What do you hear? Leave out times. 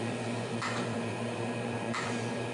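Steady electrical hum of running computer and CRT monitor equipment, with a low drone, broken by about four short sharp clicks.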